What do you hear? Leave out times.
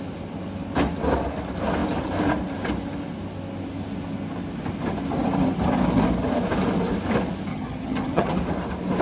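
MST crawler excavator's diesel engine running under load as the bucket digs into broken rock.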